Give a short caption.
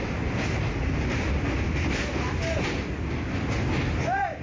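A train's wheels rumbling and clacking over the rail joints, heard from inside a carriage as it runs over a sea bridge.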